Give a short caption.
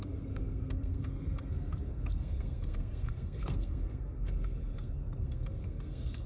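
Car cabin noise while driving on snow- and slush-covered roads.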